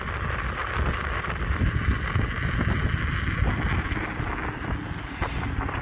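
Mountain bike rolling on wet pavement: a steady hiss from the knobby tyres, with wind rumbling on the microphone.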